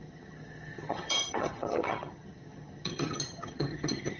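Adjustable wrench clinking and scraping against steel hydraulic hose fittings as a fitting is tightened on a small hydraulic cylinder. The metallic clinks come in two short clusters, one about a second in and another about three seconds in.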